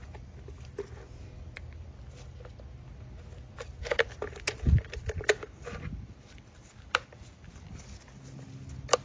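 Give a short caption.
Hard plastic clicks, taps and knocks as the halves of a DeWalt DCE100 cordless blower's handle housing are handled and fitted back together.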